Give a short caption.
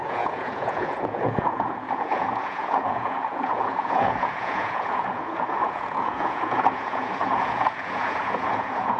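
Water rushing and splashing along the hull of an RS Aero sailing dinghy under way, with a few sharp knocks.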